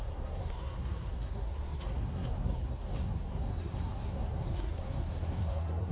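Wind rumbling steadily on the camera microphone, with tall grass swishing against it as the wearer pushes through on foot.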